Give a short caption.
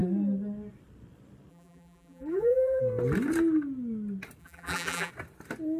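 A voice humming in three long, rising-and-falling "mm" glides, with sharp crackling and rustling in between as raw beets and their leafy tops are handled over a foil roasting pan.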